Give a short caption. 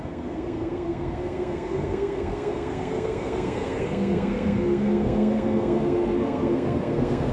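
JR 185-series electric train pulling out of a station and picking up speed: its traction motors whine, the tones slowly rising in pitch, over the running noise of the cars.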